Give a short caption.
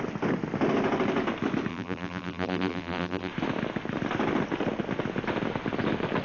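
Several machine guns firing together in long, overlapping automatic bursts, an almost unbroken rattle of shots with a few short lulls.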